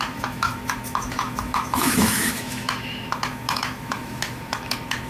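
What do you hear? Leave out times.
Buttons of the Air Swimmers shark's handheld remote being tapped over and over.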